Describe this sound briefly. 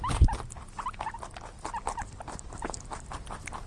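Birdbath fountain bubbling steadily.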